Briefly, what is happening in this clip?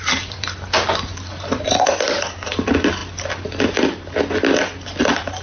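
Hard clear ice being chewed close to the microphone.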